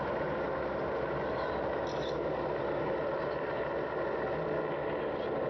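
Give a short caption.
EH-101 Merlin helicopter flying low and coming into a hover: a loud, steady rush of rotor and turbine noise that holds even throughout.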